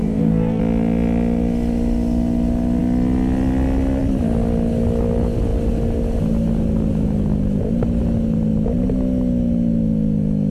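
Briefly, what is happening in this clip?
Yamaha R3's parallel-twin engine accelerating through the gears.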